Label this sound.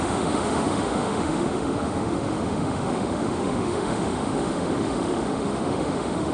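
ocean waves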